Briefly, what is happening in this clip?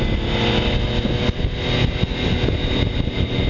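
Triumph Street Triple R's inline three-cylinder engine under way, with wind noise on the microphone.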